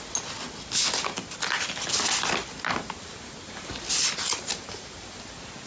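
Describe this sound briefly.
Paper slips rustling and crinkling as they are handled and laid on a plate, with a few short clicks and taps.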